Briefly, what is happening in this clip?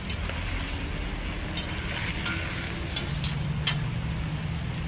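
Outdoor ambience: a steady low rumble and hum.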